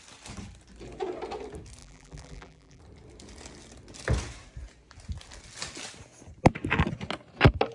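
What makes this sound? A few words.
rustling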